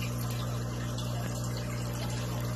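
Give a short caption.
Aquarium pump running with a steady low hum over a faint trickle of water.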